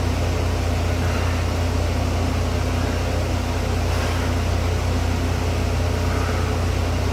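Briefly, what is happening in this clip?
A steady low hum that does not change in level or pitch.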